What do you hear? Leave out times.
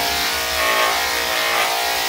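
Electric dog grooming clippers running with a steady buzz as they clip a spaniel's coat around the neck and head.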